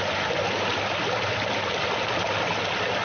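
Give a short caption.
Shallow river running steadily over rocks, a constant rush of water.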